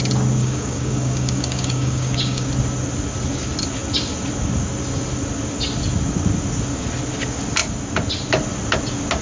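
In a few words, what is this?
hand tools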